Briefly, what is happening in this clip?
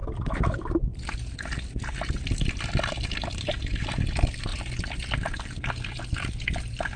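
Water trickling and dripping, a steady wash of small ticks and splashes.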